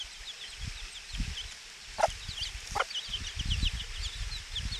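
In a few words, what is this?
chicks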